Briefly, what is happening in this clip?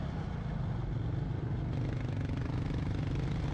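Quad bike engine running under way, revving up and easing off several times as the throttle opens and closes.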